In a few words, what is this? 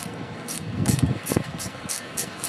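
ratchet wrench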